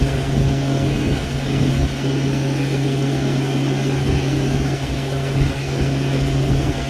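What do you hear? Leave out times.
Steady, constant-pitch low mechanical hum of an engine or machine running at idle.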